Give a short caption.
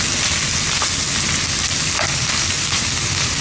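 Bamboo shoot strips and pork sizzling steadily in a frying pan as they are stir-fried, with a few sharp clinks of a metal spoon against the pan as the food is turned.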